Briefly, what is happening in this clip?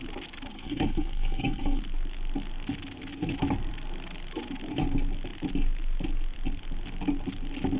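Rowing sounds from a Hudson single scull under way: the sliding seat rolling and the oars knocking in their oarlocks, swelling and falling in a steady repeating rhythm with each stroke, over a low steady hum.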